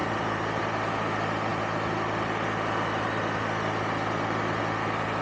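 Can-Am Spyder three-wheeled motorcycle cruising at a steady speed: an even engine drone under a constant rush of wind and road noise.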